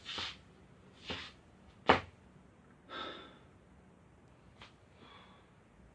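A person's short, heavy breaths and sighs, several about a second apart, with one sharp knock a little before halfway that is the loudest sound.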